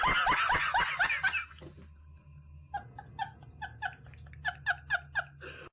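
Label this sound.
laughter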